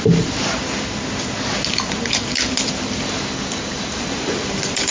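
Small handling noises at a lab bench: a dull knock about a quarter second in, then scattered light clicks and ticks of a glass sample cell and plastic bottle being handled, with a cluster of clicks near the end, over a faint steady hum.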